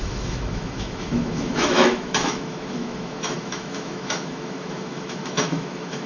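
Scattered small clicks and knocks from someone moving about a kitchen and handling a frying pan on the hob, with a brief rustling burst about one and a half seconds in, over a faint steady hum.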